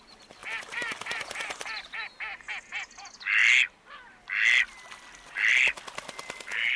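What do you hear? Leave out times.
Ducks quacking.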